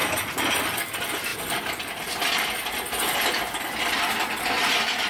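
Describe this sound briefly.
Metallic rattling and clatter of a loaded engine crane being wheeled across concrete, its castors rolling and chain and frame knocking, with many short knocks throughout.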